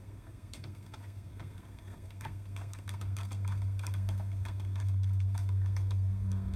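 Flathead screwdriver turning the takedown screw back into the stock of a Marlin Model 15YN .22 rifle: a run of small, irregular clicks and ticks of the blade working in the screw slot. Under it a low hum grows louder toward the end.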